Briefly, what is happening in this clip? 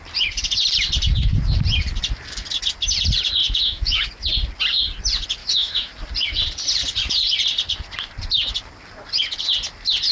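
Small songbirds chirping and twittering in a dense, continuous chatter.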